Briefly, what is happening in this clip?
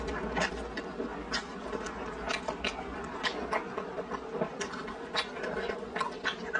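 Close-miked eating: chewing and slurping instant noodles, with many short wet mouth clicks and smacks scattered throughout.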